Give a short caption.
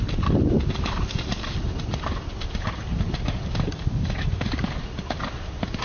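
Hoofbeats of a Thoroughbred horse cantering on sand arena footing.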